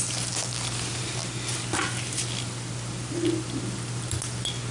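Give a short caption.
A few sharp clicks of metal surgical instruments, a needle holder and forceps, being handled over a steady low hum.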